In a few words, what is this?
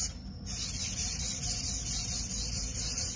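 newspaper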